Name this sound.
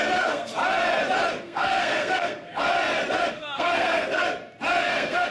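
crowd chanting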